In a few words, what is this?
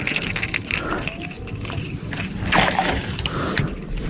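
water splash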